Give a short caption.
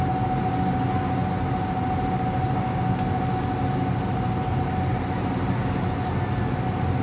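Steady mechanical hum with a constant mid-pitched whine, and a few faint clicks of a knife on a cutting board.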